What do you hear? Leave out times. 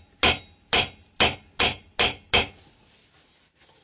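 Hand hammer striking red-hot steel on an anvil while forging.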